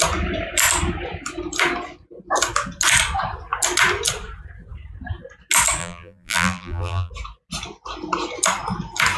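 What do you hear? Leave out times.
Computer keyboard and mouse clicking and tapping in quick, irregular runs over a low rumble, from working the sculpting software.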